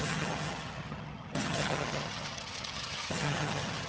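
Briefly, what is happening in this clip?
Aerial firework shells bursting overhead.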